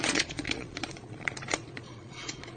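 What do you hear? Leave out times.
Plastic packaging bags crinkling and rustling in the hands as they are handled and opened, with cardboard box parts being shifted.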